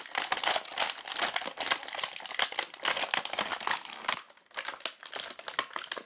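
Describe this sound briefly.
Clear plastic toy packaging crinkling and crackling as it is handled and pulled at to free the toy inside. The crackles come in an irregular run.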